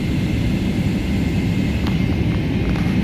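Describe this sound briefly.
Boeing 777's GE90 turbofan engines at takeoff thrust heard from inside the economy cabin during the takeoff roll.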